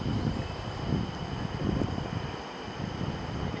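Wind buffeting the microphone in uneven low gusts over the steady rush of a flowing river.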